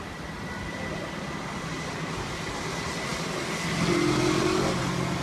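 Keirin pace motorcycle's engine running as it leads the field of track cyclists past, growing louder to a peak about four seconds in, then fading.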